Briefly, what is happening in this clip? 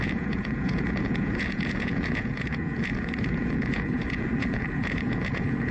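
Steady wind noise buffeting the microphone of a moving action camera, a constant low rumble with a faint steady whine above it.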